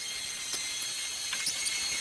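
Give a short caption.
Masking tape being peeled back by hand from a freshly painted truck roof: faint, irregular crackles and ticks.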